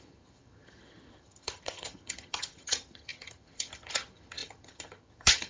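Protective plastic film being peeled off a new smartphone, crinkling and crackling in a string of short rustles that begin about one and a half seconds in, with the loudest crackle near the end.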